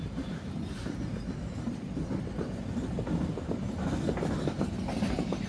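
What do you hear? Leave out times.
Loaded coal freight train passing through without stopping.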